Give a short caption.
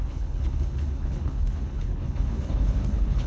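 Car engine and tyre rumble heard from inside the cabin of an automatic car being driven.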